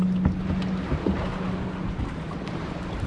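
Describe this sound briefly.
Plastic kayaks and paddles knocking now and then on the water, with wind on the microphone.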